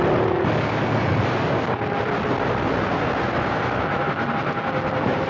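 Cobra CB radio receiving an open channel: steady hiss of band static from its speaker with faint steady whistles in it, one stopping about half a second in and a higher one coming in later.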